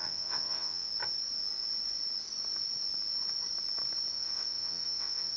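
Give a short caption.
Insects chirring steadily in one high, unbroken tone.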